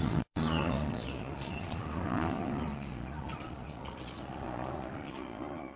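The General Electric J79 jet engine of a passing IAI Kfir fading away, then, after a brief dropout, birds chirping repeatedly over a faint low rumble.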